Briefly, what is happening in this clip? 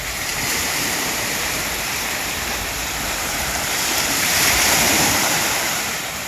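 Small sea waves breaking and washing up a sandy beach.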